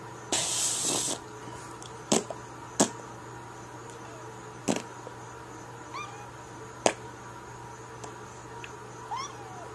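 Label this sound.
cat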